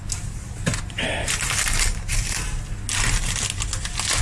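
A plastic packet of dried parsley being handled and opened, crinkling in quick irregular rustles from about a second in.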